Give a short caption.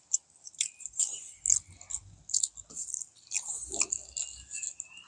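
Close-up eating sounds: chewing with mouth smacks, and short, irregular crackles as fingers pick apart crispy deep-fried fish and rice.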